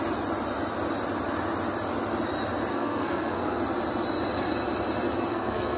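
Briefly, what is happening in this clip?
Steady engine and road noise inside a moving bus, with a constant high whine.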